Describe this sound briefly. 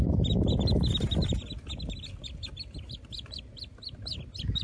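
Ruddy shelduck ducklings peeping: a rapid, continuous run of high chirps from the brood.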